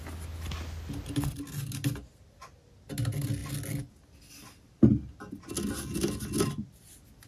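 Marker pen scratching faintly on a stainless steel flange as the bolt holes are traced, in three short spells, with a light knock about five seconds in.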